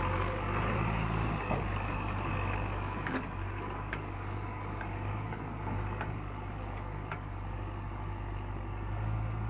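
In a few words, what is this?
backhoe loader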